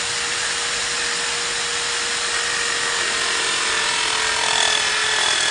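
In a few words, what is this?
power drill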